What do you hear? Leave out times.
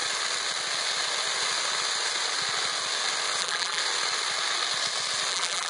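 Fireworks.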